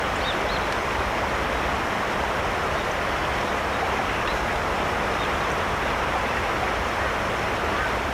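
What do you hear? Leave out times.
Steady outdoor background hiss with a few faint, short high bird chirps.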